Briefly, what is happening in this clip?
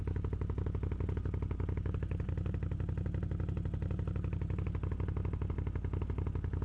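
CFMoto 1000 ATV's V-twin engine running steadily at an even pitch.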